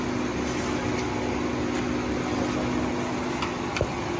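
Steady mechanical hum of a small electric fan running, with a sharp click about four seconds in and a lighter click just after.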